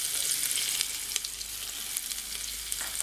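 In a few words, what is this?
frying food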